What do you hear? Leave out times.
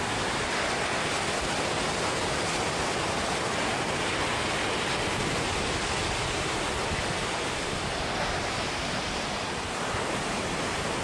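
Atlantic surf breaking on a sandy beach: a continuous wash of waves that swells and eases as each set comes in. Wind knocks on the microphone now and then.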